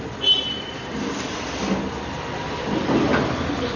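Microphone stand being handled and adjusted while it is connected to a PA, giving rumbling handling noise and one short, loud, high squeal about half a second in.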